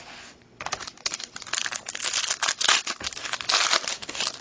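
Trading card pack wrapper crinkling and crackling as it is torn open and handled by hand. The dense crackle starts about a second in and stops just before the end.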